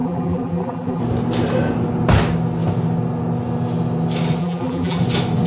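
A kitchen cupboard door knocks shut a little over two seconds in. From about four seconds in comes a quick run of light clinks and clatters of dishes and cutlery, over a steady appliance hum.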